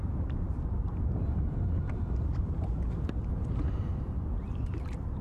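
Wind buffeting the microphone in an open boat, a steady uneven low rumble, with a few faint clicks from the fishing gear.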